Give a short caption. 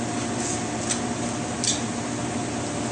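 Steady mechanical hum of kitchen machinery, with a few faint clicks of a knife against a cutting board as a flounder is filleted.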